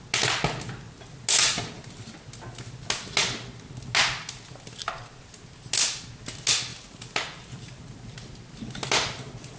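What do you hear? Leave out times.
Wood fire crackling in an open wood stove.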